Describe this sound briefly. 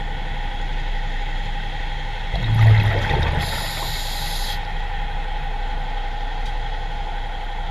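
A scuba diver breathing through a regulator underwater.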